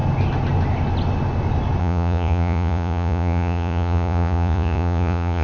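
Outdoor ambience: a steady low rumble with a thin steady high tone, and faint short bird chirps scattered throughout. A single sharp tick comes near the end.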